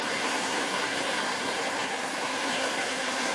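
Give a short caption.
InterCity 225 express with Mk4 coaches passing through a station at speed.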